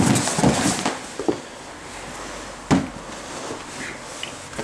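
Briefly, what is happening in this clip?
Soft rustling and bumping of a grappler's gi and body rolling on foam floor mats and against a padded wall.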